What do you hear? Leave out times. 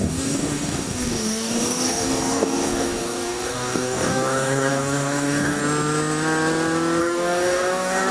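2006 Mini Cooper S JCW's supercharged four-cylinder engine, heard from inside the cabin, running hard at high revs with its pitch slowly climbing.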